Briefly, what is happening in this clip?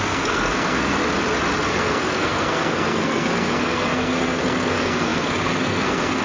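Diesel engine of a loaded dump truck pulling away, running steadily with its pitch creeping up slightly.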